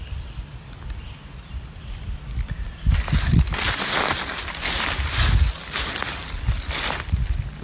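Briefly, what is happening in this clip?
Footsteps crunching through dry leaf litter, in two spells of steps.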